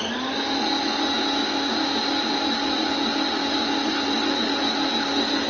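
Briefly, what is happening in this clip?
Electric mixer motor whining steadily as it beats cake batter.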